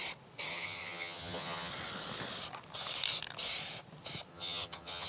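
Aerosol spray can hissing as a coating is sprayed onto a plastic mallard decoy: a short burst, a long spray of about two seconds, then five short bursts.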